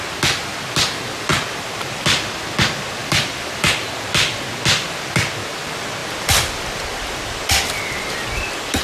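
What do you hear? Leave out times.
Hatchet blows on wood.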